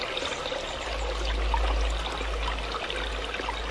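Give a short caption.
Running water trickling steadily, like a small stream.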